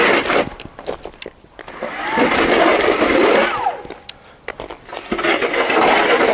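StrikeMaster electric ice auger drilling through lake ice: its motor runs steadily and stops about half a second in, then runs again in two shorter spells, one around the middle and one near the end, as the bit churns up ice chips.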